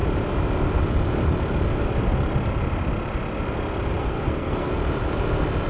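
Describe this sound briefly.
Steady wind rush and road noise from riding a road bike at race speed, with wind buffeting the body-worn microphone.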